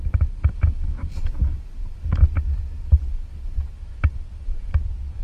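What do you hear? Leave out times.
Dry fallen leaves crunching and rustling underfoot in irregular crackles as someone moves through a leaf-covered wood, over a low rumble.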